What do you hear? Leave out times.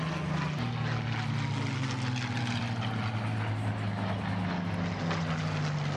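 Piston-engined warbirds, Spitfires and Hispano Buchons with V12 engines, droning steadily.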